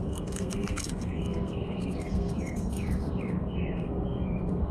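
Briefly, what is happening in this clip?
Backyard songbirds chirping in repeated runs of quick descending notes over a steady low background rumble.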